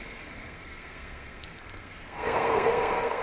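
A man's deep audible breath, an airy rush of about a second and a half near the end, taken as part of a guided deep-breathing exercise. Before it there is low room tone with one faint click.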